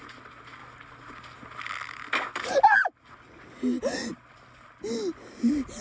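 A woman's distressed gasps and short cries over a steady background hiss, with a burst of sharp noise about halfway through.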